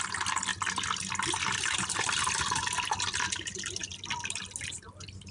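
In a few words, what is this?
pouring water beads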